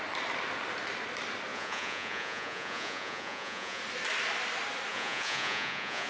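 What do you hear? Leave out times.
Hockey game play in a rink: a steady wash of crowd and skating noise, broken by several sharp thuds and cracks of puck and sticks.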